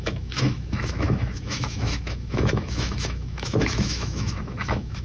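Hands rubbing, pressing and shifting a fabric-covered book spine on a tabletop: soft, irregular scratches and rustles of fingers on fabric, with a sharper tap about three and a half seconds in.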